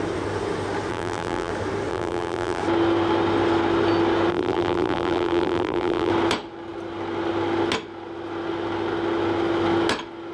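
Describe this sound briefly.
Blacksmith's hand hammer striking red-hot wrought iron on an anvil.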